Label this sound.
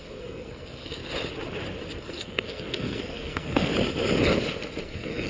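skis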